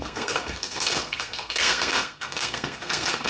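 A plastic packaging bag crinkling and rustling as it is handled and opened, a quick run of irregular crackles with one sharper crackle about one and a half seconds in.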